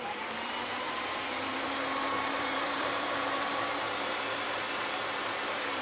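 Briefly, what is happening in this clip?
Electric mixer beating whipped cream back up to stiff peaks.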